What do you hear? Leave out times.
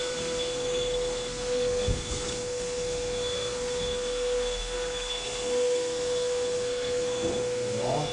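Air blower running steadily to blow dust off a wall: a continuous rushing hiss with a constant motor whine.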